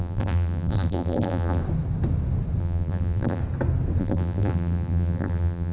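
Small steel transmission valves and springs clicking and tapping against a metal workbench and into an aluminium Hydra-Matic inner valve body as they are picked up and fitted, a few separate ticks a second, over a steady low hum.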